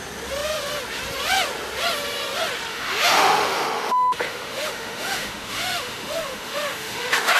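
FPV quadcopter dropping into canal water with a splash about two and a half seconds in. A short rising-and-falling tone repeats roughly twice a second throughout, and there is a brief steady beep about a second after the splash.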